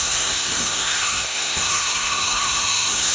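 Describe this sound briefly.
Angle grinder grinding a steel knife blank: a steady high motor whine over the rasp of the abrasive disc on the metal. The sound breaks off for an instant a few times and picks up again.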